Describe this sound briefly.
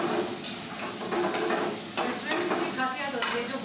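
Long-handled metal ladle repeatedly scraping and knocking against a metal kadhai as capsicum, onion and tomato are stir-fried, with the vegetables sizzling in hot oil.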